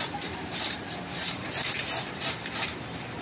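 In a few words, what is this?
spray can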